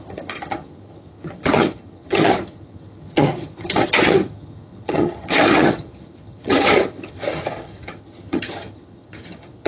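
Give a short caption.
Round plastic cat track toy rattling and clattering as a cat paws the toy mouse around inside it. The noises come as about a dozen short, uneven bursts.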